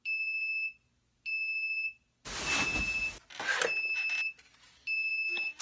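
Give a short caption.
Homemade Arduino alarm clock beeping.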